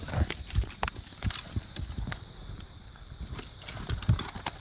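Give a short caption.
Twigs and kindling snapping and crackling as a small campfire is lit and fed.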